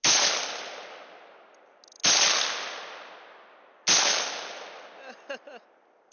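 Four shots from an AR-15 rifle, about two seconds apart, each followed by a long echo that trails off.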